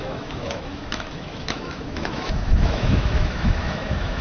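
Outdoor ambience on a paved boardwalk: a few sharp clicks in the first half, then a low, uneven rumble from about halfway through that grows louder toward the end.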